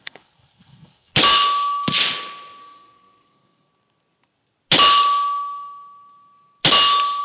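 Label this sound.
handgun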